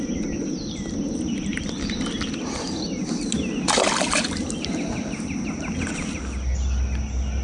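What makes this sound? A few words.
handling noise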